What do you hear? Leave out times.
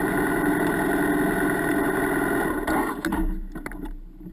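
BMW F 800 GS parallel-twin engine idling steadily.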